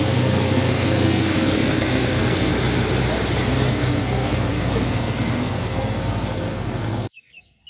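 Isuzu FVR box truck's diesel engine running and its tyres on the road as it drives past, loud with a steady low engine hum. The sound cuts off suddenly near the end.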